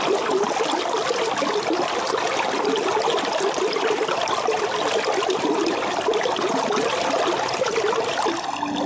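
Water of a shallow, partly iced-over stream trickling steadily, with many small splashes and drips in the flow; it thins briefly near the end.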